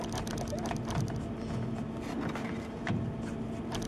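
Steady hum of running machinery with one constant low tone, under scattered light clicks and taps of small metal parts, the laser cutter's lens holder, being handled and refitted.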